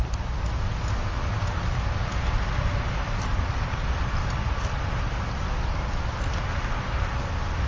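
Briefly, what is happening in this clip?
Steady noise with a low rumble and scattered sharp ticks, from a tin-can wood-gas stove burning wood pellets in light rain.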